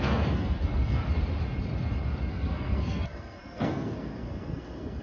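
Freight train cars rolling past close by: a heavy steady rumble of wheels on rail with occasional clanks. The rumble drops quieter a little past halfway, and there is a sharp clank about 4 seconds in.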